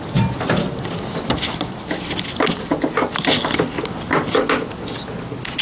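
Screwdriver tightening the small screws of a Model A Ford's wiper arm at the wiper motor: irregular light clicks and scrapes of metal on metal.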